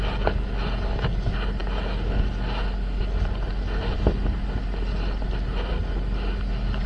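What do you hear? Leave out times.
A set-net fishing boat's engine running with a steady low hum, with a few small knocks and rustling as the mesh of the holding net is gathered in by hand over the side.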